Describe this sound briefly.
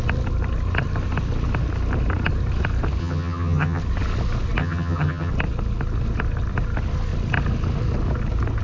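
Strong wind buffeting the microphone of a small inflatable boat in rough sea, with waves slapping and splashing against the hull again and again.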